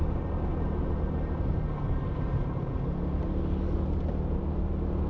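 Small motor scooter's engine running steadily while riding along a road, with road and wind noise.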